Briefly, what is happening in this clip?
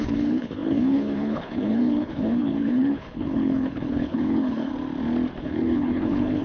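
Dirt bike engine running under a rider's throttle on a trail, its revs rising and falling.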